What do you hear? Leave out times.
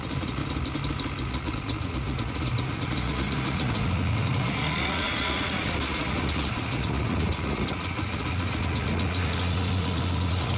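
Sport quad bike (ATV) engine running and revving while riding in snow.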